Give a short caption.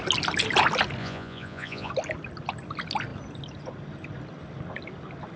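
Seawater lapping and trickling among the rocks at the water's edge.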